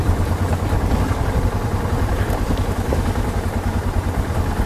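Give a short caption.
Yamaha XT 660Z Ténéré's single-cylinder engine running steadily, a low, even pulsing with no revving.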